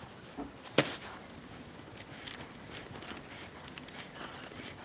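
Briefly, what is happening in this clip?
Hands pressing and rubbing glued paper templates flat onto pallet-wood boards: faint paper rustling and rubbing.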